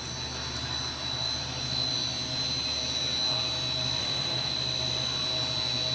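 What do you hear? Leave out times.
Twin-screw food extruder for puffed corn snacks running steadily: a constant mechanical drone with a high whine over a low hum.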